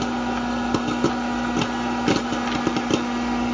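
1980s Hamilton Beach hot air popcorn popper running: the fan motor's steady hum and rush of hot air, with sharp, irregular pops of kernels bursting, about two a second, as the batch pops in full swing.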